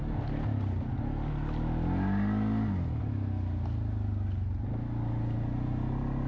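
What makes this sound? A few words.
ATV engine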